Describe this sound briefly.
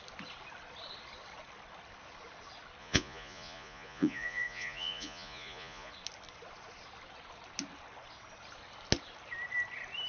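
Plastic building bricks being handled and snapped together.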